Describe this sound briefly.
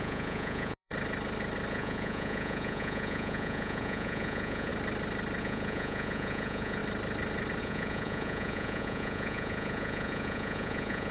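A vehicle engine idling steadily.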